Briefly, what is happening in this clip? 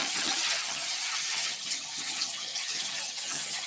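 A bucket of water poured into a bathtub, splashing onto the tub floor and running down the drain.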